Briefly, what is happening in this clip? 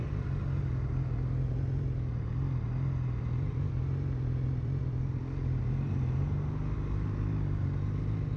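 BMW S1000R inline-four engine running steadily at low cruising revs as the bike rides along.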